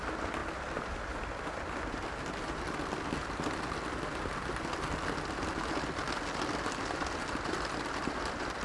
Sound effects > Natural elements and explosions
Heavy Rain with water dripping on a saturated coy mat recorded with a Zoom H6